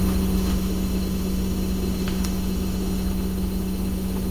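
A steady low hum with one constant tone, even in level, like mains hum in the audio.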